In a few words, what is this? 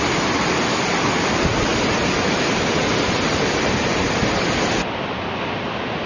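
rushing water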